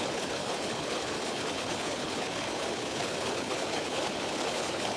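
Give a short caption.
Skyranger microlight in flight: its engine and propeller drone steadily, mixed with a rush of air past the cockpit.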